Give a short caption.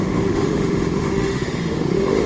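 Two KTM motorcycles, an RC and a Duke, tied rear to rear with a rope and revved hard against each other in a tug-of-war, both engines held at high revs with a wavering pitch.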